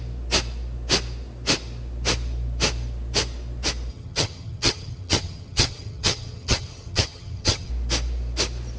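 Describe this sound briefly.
Kapalabhati breathing.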